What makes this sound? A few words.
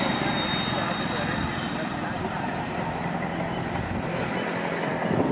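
traffic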